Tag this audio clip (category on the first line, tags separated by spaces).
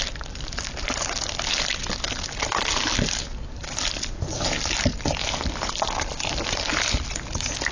Sound effects > Objects / House appliances
flesh goop goopy gore gross slime sloppy slosh squish water wet